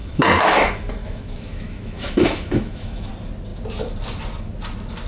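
Knife cutting through an orange on a wooden cutting board: a short loud rasp of the cut, then two light knocks on the board about two seconds in, and a few faint clicks as the slice is handled.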